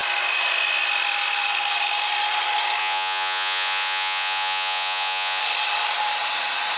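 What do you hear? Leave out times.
KOR-IT K-806 electric core drill (1500 W, 110 V motor) running steadily on its stand, its diamond core bit cutting into a concrete slab. A high whine wavers slightly in pitch over a steady grinding noise.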